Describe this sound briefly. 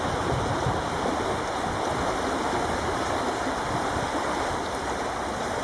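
River water rushing and churning around wooden posts, a steady rushing noise.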